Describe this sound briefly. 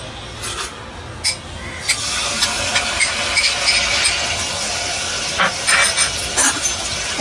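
Ginger-garlic paste sizzling in hot oil in a pressure cooker.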